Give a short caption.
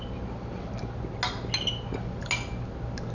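Metal spoon clinking and scraping against a small ceramic bowl: a series of short, sharp, irregularly spaced clinks.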